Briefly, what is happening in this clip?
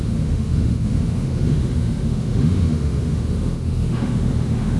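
Suzuki GSX-S1000F's inline-four engine idling steadily.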